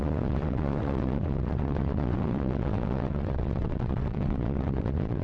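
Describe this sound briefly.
Freefall airstream blasting over the camera's microphone: a loud, steady rush of wind noise with no letup.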